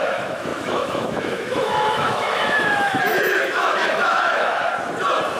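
Large marching crowd of speedway supporters chanting and shouting together, loud and continuous.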